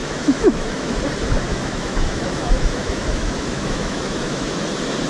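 Rushing water of the Pliva river's spring, a large volume pouring out of a single opening in the ground, making a steady, unbroken rush.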